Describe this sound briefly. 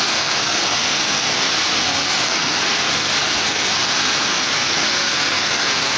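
Waterfall's rushing water, a loud steady roar of falling water.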